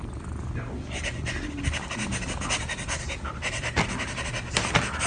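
Rapid, irregular scratchy rustling of paper and fur as a long-haired cat rolls over on a paper colouring book, starting about a second in, with a couple of sharper clicks near the end.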